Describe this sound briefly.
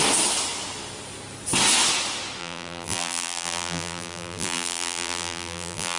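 Fiber laser cutter with automatic feeder cycling on silver strip.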